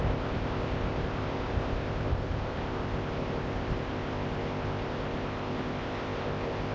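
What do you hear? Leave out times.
Flood-swollen class 5 rapids on the James River at high water: a loud, steady rush of churning whitewater, deepest in the low end.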